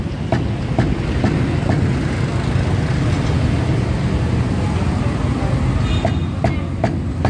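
Sharp knocks, about two a second, each with a short ring. They stop for a few seconds midway and start again near the end, over a steady low rumble of traffic.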